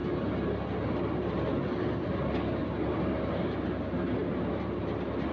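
Combine harvester running in the field, heard from the operator's seat: loud, steady engine and machinery noise as the header reel and cutter bar work through the standing crop.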